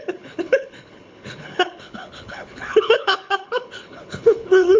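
A man laughing in short, breathy bursts, then breaking into a long, wavering, drawn-out wail, like mock crying, near the end.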